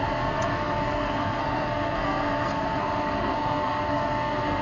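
Steady drone of running plant machinery and ventilation in a printing-press room, with a constant whining tone held over it and a couple of faint ticks.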